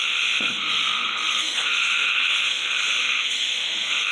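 A steady night chorus of calling animals: overlapping high trills at a few pitches, each starting and stopping every second or so. A soft thump comes about half a second in.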